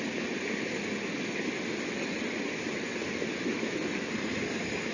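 Steady rushing noise with no distinct events, even in level throughout.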